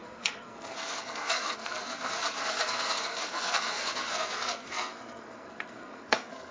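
Hand-held pepper grinder twisted, grinding black pepper with a dense, rasping crunch for about four seconds. Two sharp knocks follow near the end.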